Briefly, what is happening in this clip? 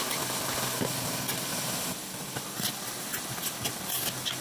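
Kitchen handling sounds of bottles and jars as ingredients go into a pot of stewing meat: scattered clicks and taps over a steady low hum.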